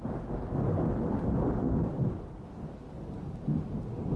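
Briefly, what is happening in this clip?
Wind gusting across the microphone.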